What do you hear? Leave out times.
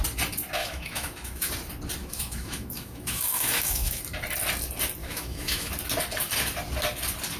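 Close-up chewing and crunching of a fried pork spring roll (lumpia shanghai): a dense run of crisp crackles and mouth clicks.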